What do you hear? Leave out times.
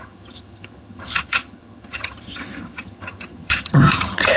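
Brass hose fitting being threaded and tightened onto a metal propane regulator with an adjustable wrench: a run of small, irregular metal clicks and clinks.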